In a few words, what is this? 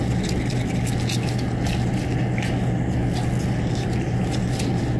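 handling noise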